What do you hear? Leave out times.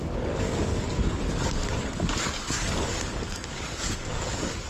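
Wind buffeting the microphone over an enduro motorcycle's engine running, with scattered short knocks.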